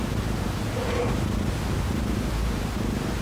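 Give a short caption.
Snowshoe Siamese kittens about two weeks old purring.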